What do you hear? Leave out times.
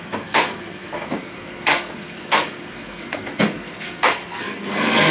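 A series of sharp knocks and clicks as ingredients and utensils are handled at a countertop blender.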